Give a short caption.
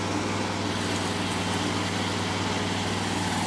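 Riding lawn mower engine idling steadily.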